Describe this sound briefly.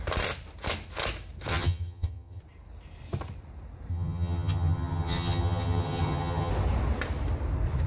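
A socket ratchet and small metal parts clicking and clinking as the fuel pressure regulator is bolted onto the fuel rail.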